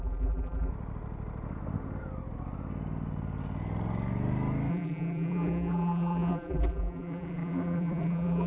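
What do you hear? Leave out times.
Aprilia RS 457's parallel-twin engine accelerating through the gears.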